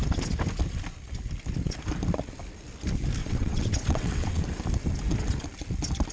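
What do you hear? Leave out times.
Mountain bike ridden fast down a bumpy dirt singletrack, its frame, chain and components clattering and knocking irregularly over the bumps under a heavy, steady low rumble of wind on the microphone.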